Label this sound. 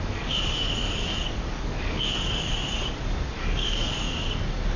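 breathing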